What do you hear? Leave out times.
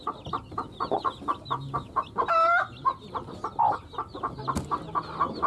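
Mother hen clucking in a quick, steady series while her chicks keep up a constant high peeping.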